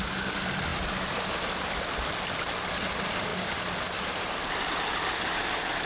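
Stream water pouring steadily over a small weir and a 3D-printed Coanda screen hydro intake, a continuous rush of water at the full flow of a rain-swollen stream.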